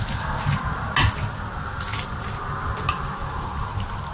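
A spoon stirring a moist mix of fresh curd cheese, chopped greens and grated carrot in a ceramic bowl, with soft repeated squishing and scraping. About a second in, the spoon strikes the bowl in one sharp clink.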